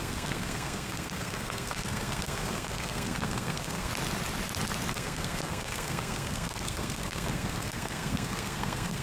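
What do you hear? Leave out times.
Steady rain ambience with scattered sharp crackles from a fireplace.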